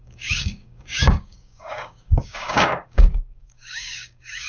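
A small TRX-4M RC crawler being handled and turned over on a wooden bench with gloved hands: a series of short rubbing and scraping noises, with one sharp knock about three seconds in.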